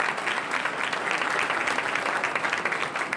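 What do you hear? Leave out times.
Audience applauding.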